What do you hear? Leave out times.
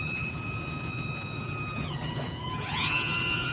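A Stryker battery-powered ambulance cot's lift motor whines as it raises a seated person.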